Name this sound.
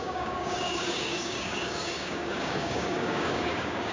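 freight train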